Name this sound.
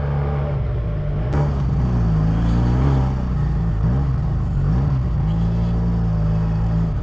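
motorcycle engine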